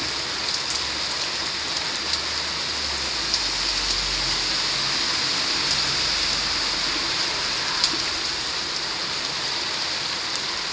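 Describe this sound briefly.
Heavy rain falling steadily on roofs, a constant hiss with scattered drip ticks.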